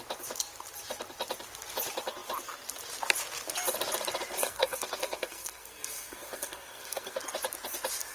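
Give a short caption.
Two standard poodle puppies suckling at their mother's teats.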